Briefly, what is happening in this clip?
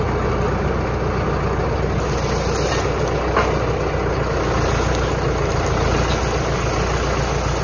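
Compact tractor's diesel engine running steadily as it drags a chained log over the forest floor, with a few sharp clicks.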